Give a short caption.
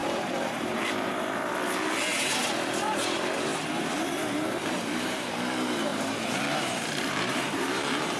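Several dirt-bike engines revving at once under load on a steep hill climb, their overlapping pitches rising and falling constantly, with voices mixed in.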